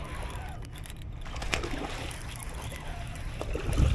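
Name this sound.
water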